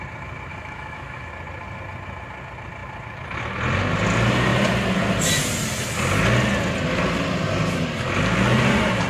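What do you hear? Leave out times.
Heavy diesel engine running at a steady low idle.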